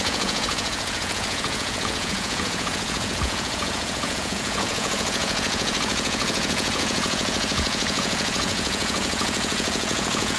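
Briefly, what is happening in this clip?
Small motor of a miniature model water pump running steadily, with a fast, even rattling buzz as it pumps water.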